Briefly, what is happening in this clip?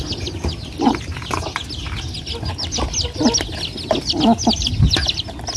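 Puppies eating from a metal basin: chewing, with many sharp clicks and taps of teeth and bones against the metal, and a hen clucking among them.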